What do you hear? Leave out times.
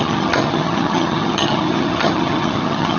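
Metal lathe humming steadily, with scattered light metallic clicks and taps as the stud and die nut are handled at the chuck.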